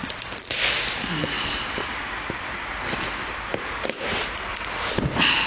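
Plastic and cardboard packaging crackling and rustling under hands, with many scattered sharp clicks and a couple of brief scratchy streaks as the packing-slip pouch on a cardboard parts box is worked at.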